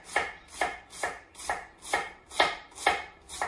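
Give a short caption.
Chef's knife slicing green cabbage thin on a wooden cutting board.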